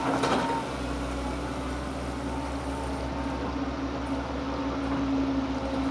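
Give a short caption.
Volvo mini excavator's diesel engine running steadily while the boom and bucket work.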